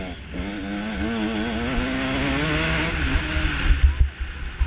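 Motocross bike engine revving up under acceleration, its pitch rising and wavering, then easing off a little after three seconds in. Wind noise and knocks on the microphone throughout, with the loudest knocks near the end.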